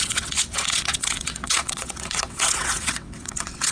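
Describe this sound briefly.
A Pokémon booster pack's foil wrapper being torn open and crinkled by hand.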